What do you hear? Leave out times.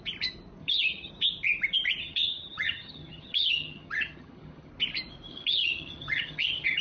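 Red-whiskered bulbuls in a singing duel, giving repeated short phrases of quick, chirpy whistled notes with brief pauses between them.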